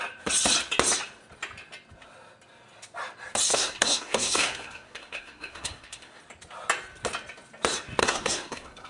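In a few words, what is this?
punching bag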